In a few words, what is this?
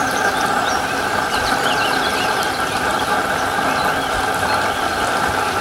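stream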